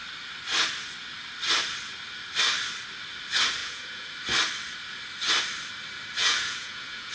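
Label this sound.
model locomotive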